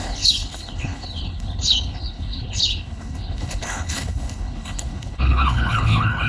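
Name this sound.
crow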